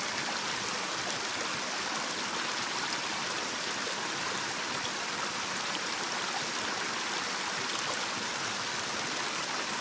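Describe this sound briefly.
Small, shallow stream running over a little cascade: a steady, even rush of flowing water.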